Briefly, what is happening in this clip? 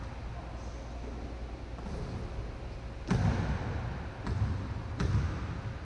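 A basketball being dribbled on a court.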